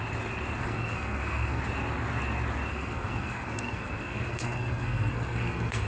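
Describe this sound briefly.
Wood fire burning in an outdoor fireplace: a steady hiss with a few sharp pops of crackling wood.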